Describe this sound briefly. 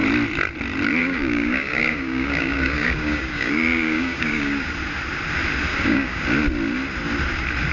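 KTM 450XC single-cylinder four-stroke dirt bike engine running hard at race pace, its revs rising and falling over and over with throttle and gear changes, under steady wind and riding noise.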